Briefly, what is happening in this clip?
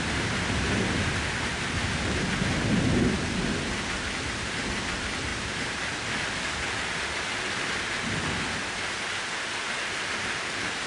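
Steady rain falling through a thunderstorm, with thunder rumbling.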